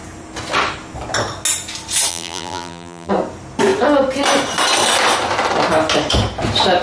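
Metal canning-jar screw bands and glass mason jars clinking as they are handled in a cardboard box: a few separate clinks in the first half, then a denser stretch of rattling and clatter.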